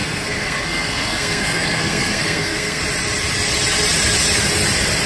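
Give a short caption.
Green-and-yellow 25G-type passenger coaches rolling past at speed.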